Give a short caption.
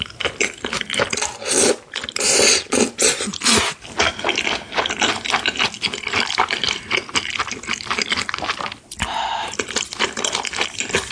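Close-miked chewing and crunching of food.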